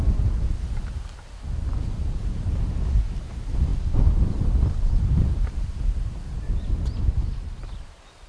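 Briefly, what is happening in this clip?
Wind buffeting the microphone.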